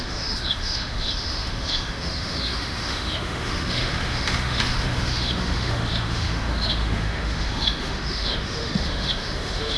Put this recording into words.
A spring afternoon in the old part of my city, sitting on a bench of Pisanelli Square, between birds chipping and old man's conversation. There are also some cars passing by the road all around.